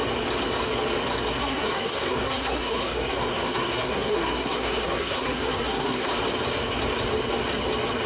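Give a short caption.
WEN 4x6 horizontal metal bandsaw running steadily and slowly cutting through metal stock clamped in its vise, a constant motor and blade hum.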